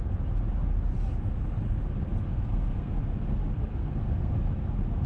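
Steady road and engine noise of a car cruising, heard from inside the cabin: an even low rumble that does not change.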